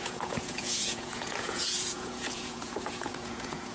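Glove lace being threaded and drawn through the lacing holes of a baseball glove's heel. A few faint, soft swishes of the lace sliding against the leather, about a second apart, with light clicks and taps from the handling.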